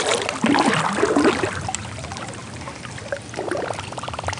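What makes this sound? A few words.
fish splashing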